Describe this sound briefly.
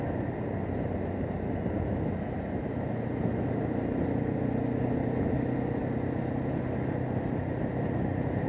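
AKT 250 Adventour motorcycle's single-cylinder 250 cc engine running steadily at cruising speed, mixed with wind noise on the microphone.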